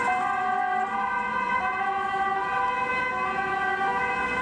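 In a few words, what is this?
siren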